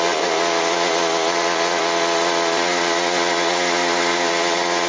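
Honda PCX scooter's single-cylinder four-stroke engine idling steadily.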